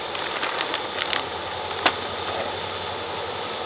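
Shrimp, sausage and vegetables sizzling and crackling on a hot Skottle disc griddle as corn is tipped onto it, with scattered small ticks and one sharp clink about two seconds in.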